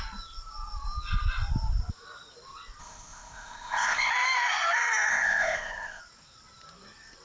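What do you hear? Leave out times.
Roosters crowing.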